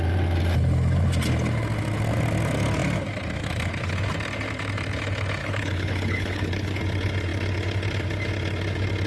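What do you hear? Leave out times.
Diesel engines of a JCB 3DX backhoe loader and Mahindra tractors running steadily.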